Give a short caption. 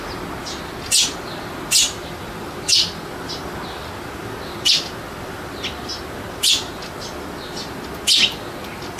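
Eurasian tree sparrows chirping.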